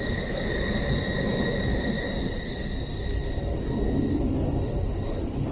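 DB Class 430 S-Bahn electric train running, heard inside the passenger car: a steady high-pitched whine from its electric drive over a low rumble. A second, lower whine fades out about four and a half seconds in.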